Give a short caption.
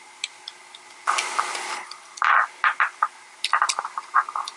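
Small plastic clicks and rubbing as fingers work a micro quadcopter's 4-in-1 ESC board loose from its plastic stack cage.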